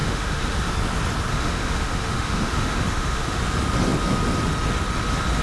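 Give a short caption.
Wind and road noise from riding a 2019 Yamaha Tracer 900 GT motorcycle, whose engine is an inline three.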